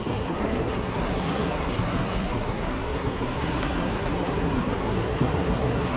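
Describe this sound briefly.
Ocean surf breaking and washing up the shallows in a steady rush, with wind buffeting the microphone.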